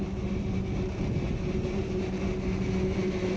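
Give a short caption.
Snowboard sliding and scraping over snow, with wind noise on the camera's microphone, under a steady low mechanical hum that holds one pitch throughout.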